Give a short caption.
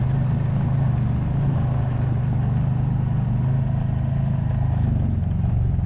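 Honda Foreman ATV's single-cylinder four-stroke engine running at a steady low speed as the quad crawls over a rocky trail, its note holding fairly even with small dips.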